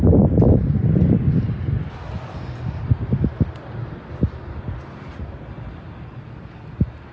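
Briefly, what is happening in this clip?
Wind buffeting the microphone in uneven gusts.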